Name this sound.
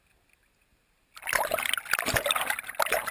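water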